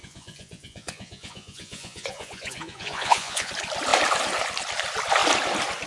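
A small engine runs steadily with an even low beat throughout. From about two seconds in, water splashes and churns loudly for around four seconds, then dies down.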